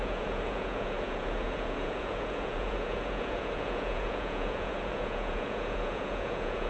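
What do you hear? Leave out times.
Steady rumble and hum of a diesel train standing at the platform with its engine idling.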